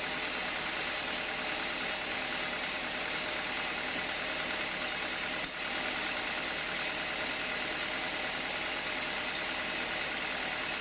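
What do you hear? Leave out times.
Sawmill machinery running steadily, an engine-driven saw going at a constant pitch with no change in load.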